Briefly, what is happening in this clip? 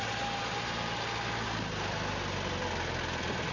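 An old four-wheel-drive jeep's engine running steadily, heard from inside the cab, over the rough rushing noise of its wheels on a wet riverbed.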